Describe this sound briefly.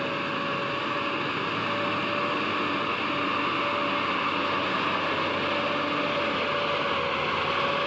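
Toyota Land Cruiser pickup's engine held at high revs under heavy load in deep mud, a steady, high-pitched drone that wavers slightly in pitch.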